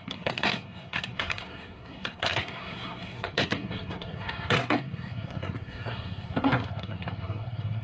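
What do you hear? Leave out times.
Spiny lobster shell cracking and clicking as it is pried and twisted apart by hand at the joint between head and tail.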